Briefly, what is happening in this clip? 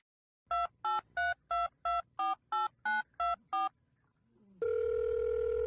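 Telephone keypad tones, about ten quick evenly spaced beeps of dialing.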